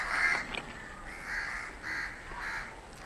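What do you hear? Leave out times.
Crows cawing repeatedly, faint, with many short caws following one another, and a few small clicks among them.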